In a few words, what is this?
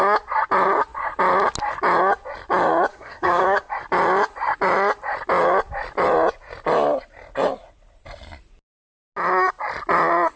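donkey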